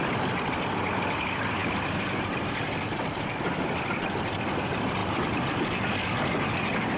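Diesel train moving off from a station platform: a steady engine and running noise with no break.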